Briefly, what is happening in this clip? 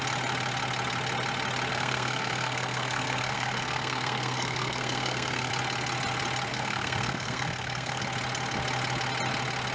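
Loud, steady engine-type mechanical running with a strong low hum and a steady higher tone.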